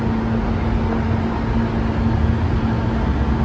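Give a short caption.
Steady low mechanical hum with a constant drone over a low rumble, the running of an engine or similar machine.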